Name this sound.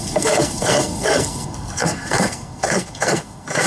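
coconut scraper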